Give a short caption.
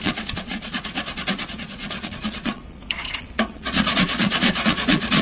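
Walnuts being grated by hand on a stainless steel box grater.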